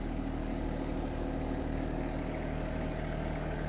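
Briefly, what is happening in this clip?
Yanmar SA324 compact tractor's three-cylinder diesel engine starting up and idling.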